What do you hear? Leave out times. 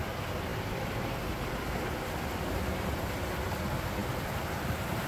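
Creek water rushing through a corrugated metal culvert pipe: a steady, dense rushing noise that grows slowly louder.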